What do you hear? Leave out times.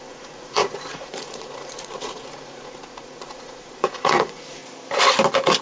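A car's plastic coolant reservoir being scrubbed and turned by hand in a plastic basin: irregular scraping and rubbing with sharp plastic-on-plastic knocks and clicks.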